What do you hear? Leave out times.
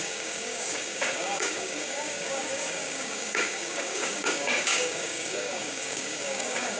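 Heavy knife chopping a large catfish into pieces on a wooden log chopping block.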